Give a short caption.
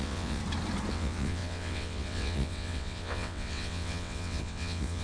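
A vintage WWII military vehicle's engine idling steadily, a low even hum.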